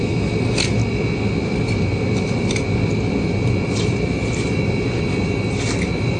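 A knife cutting through a swordfish fillet, a few short sharp clicks a second or two apart, over a steady low background hum with a faint high tone.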